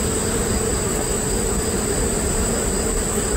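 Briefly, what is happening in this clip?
Steady hum of many honey bees from an opened Langstroth hive.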